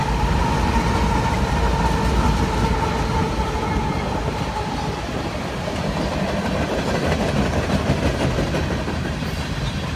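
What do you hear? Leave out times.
A Union Pacific freight train passing close by.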